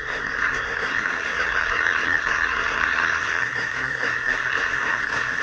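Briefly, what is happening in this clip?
Rally car's engine idling low and steady.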